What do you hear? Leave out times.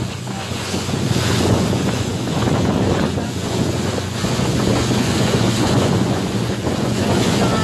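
Speedboat under way: a steady engine drone with water rushing against the hull and wind buffeting the microphone.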